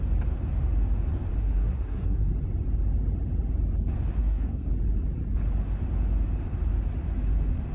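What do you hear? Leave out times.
Steady low rumble of a large car ferry under way, its engines running as it sails out of port.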